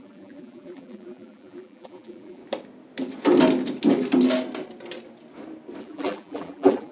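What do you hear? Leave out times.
Wire cutters snipping and Romex cable rustling as the scrap sheathing is clipped off the stripped cable. Scattered sharp snips.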